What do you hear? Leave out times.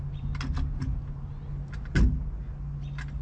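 Pneumatic framing nailer firing nails into wall studs and plates.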